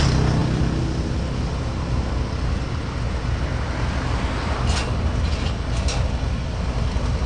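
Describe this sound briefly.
Diesel locomotive engine rumbling low and steadily as the locomotive creeps up on the adjacent track, growing louder as it nears.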